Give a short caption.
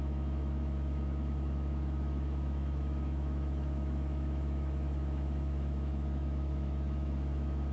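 Kubota mini digger's diesel engine running steadily close by.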